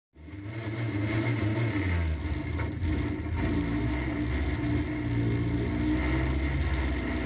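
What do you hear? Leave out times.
A 1300 stock car's engine running under way, heard from inside the cockpit, its revs wavering up and down.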